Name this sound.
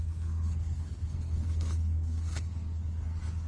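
plastic bag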